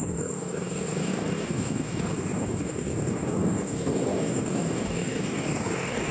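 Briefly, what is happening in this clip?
Motorcycle engine running steadily while riding at road speed, with continuous wind and road noise.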